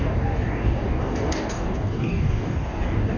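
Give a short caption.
Steady rumbling hum of a London Underground escalator running, mixed with the noise of the station around it.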